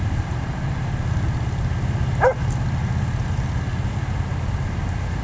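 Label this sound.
dog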